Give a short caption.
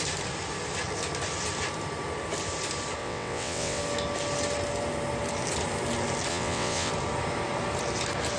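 Bosch BGS21X320 bagless canister vacuum cleaner running steadily with a whine, small plastic beads clicking and rattling as they are sucked up the wand from a laminate floor.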